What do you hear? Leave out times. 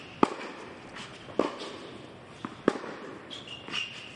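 Tennis rally on an indoor hard court.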